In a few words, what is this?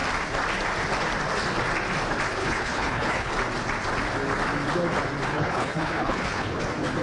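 applause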